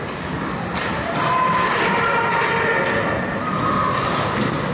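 Ice hockey rink during play: skates and sticks scraping on the ice, sharp knocks of stick, puck or boards about a second in and again about three seconds in, and voices shouting from about one and a half seconds in.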